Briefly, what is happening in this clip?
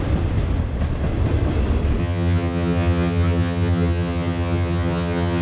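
Freight train cars rolling past at speed: a steady, loud rumble of steel wheels on the rails with clattering over the rail joints.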